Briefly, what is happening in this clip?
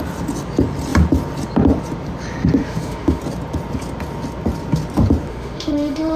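Wooden spoon stirring thick chocolate cake batter in a stainless steel mixing bowl, the spoon knocking and scraping against the bowl at irregular intervals.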